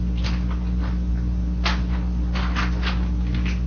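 Wrapping paper rustling and crinkling in short, scattered strokes as sheets are lifted and a box is laid on them, over a steady low hum.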